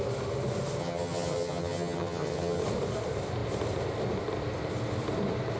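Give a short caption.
Running noise heard inside a JR East 185 series electric train: the rumble of wheels on rail with scattered rail-joint clicks, under a whine that rises slowly in pitch as the train gathers speed.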